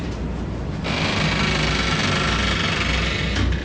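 A steady hiss for a couple of seconds, cut off by one sharp click as the room door shuts and latches near the end.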